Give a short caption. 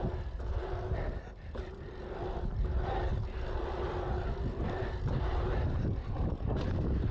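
Specialized P2 dirt-jump bike riding an asphalt pump track.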